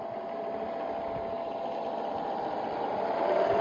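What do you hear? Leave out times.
3D-printed 1/8-scale RC Land Rover Discovery 5 model running through snow.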